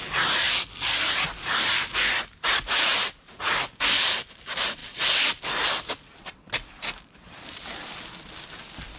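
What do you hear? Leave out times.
Stiff brush spreading bitumen roof mastic on rough mineral-surfaced roofing felt: quick rasping strokes in runs, with a few short pauses.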